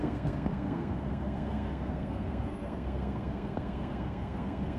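Steady low outdoor rumble with a few faint, sharp knocks of tennis balls being struck by racquets.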